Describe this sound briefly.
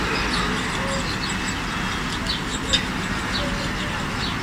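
Many short, high bird chirps scattered over a steady, faint background hum of outdoor ambience.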